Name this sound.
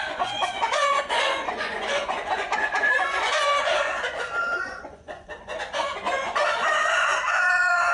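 rooster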